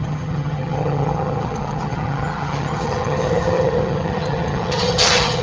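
A horse blows out once sharply through its nostrils near the end, a short breathy burst over a steady low hum.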